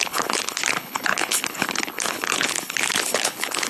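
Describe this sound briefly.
Packaging being crinkled and scrunched by hand: a dense, continuous crackle with a few short pauses.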